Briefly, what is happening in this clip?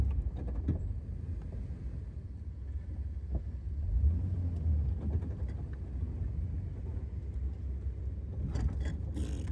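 Jeep Wrangler TJ engine running at low speed, heard from inside the cabin as a steady low rumble while it crawls over dirt, with scattered light knocks.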